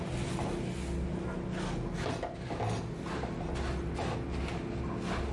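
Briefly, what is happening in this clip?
Puffed rice being poured into a steel kadai of hot syrup and stirred in with a spatula: a steady dry rustle of the grains with repeated scrapes and clicks of the spatula against the pan.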